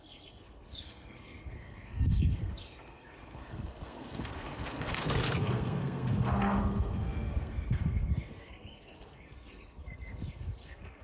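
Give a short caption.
Small birds chirping and calling throughout.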